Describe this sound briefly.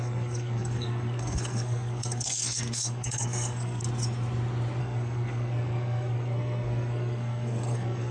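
Metal parts and tools clinking as they are handled on a steel optical table.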